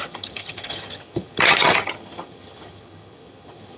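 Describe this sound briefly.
Books and papers being handled on a desk.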